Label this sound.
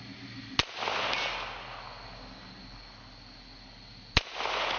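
pistol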